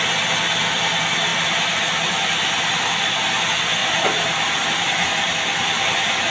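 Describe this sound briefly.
Sawmill band saw and its machinery running steadily through timber, a loud continuous mechanical noise whose character changes abruptly several times.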